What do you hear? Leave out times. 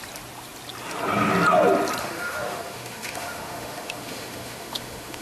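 A humpback whale blowing.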